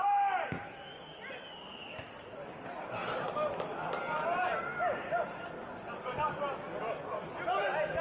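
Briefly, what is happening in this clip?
Live pitch-side sound of an amateur football match: players shouting and calling to each other, with spectators talking, and a few sharp knocks scattered through.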